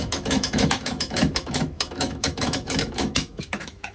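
Fast, irregular run of sharp clicks and knocks, several a second, from a waste pipe and trap being worked by hand; it stops about three and a half seconds in.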